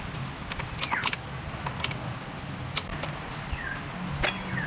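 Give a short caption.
Scattered sharp clicks and taps of hands and tools working on a car engine's air filter housing and intake hose.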